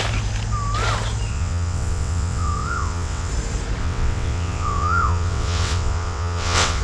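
A bird repeats a short whistled call that rises and then dips, four times, about every two seconds. Footsteps crunch on dry leaf litter now and then.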